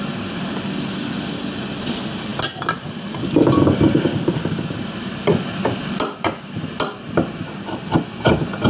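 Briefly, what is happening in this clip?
Sharp metallic clicks and taps as a Briggs and Stratton starter motor's armature is slid back into its magnet-lined steel housing, parts knocking and snapping against the case.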